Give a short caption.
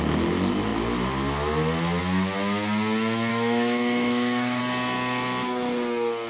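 Saito FA-40a 6.5 cc four-stroke model engine accelerating the heavy flywheel of its dyno.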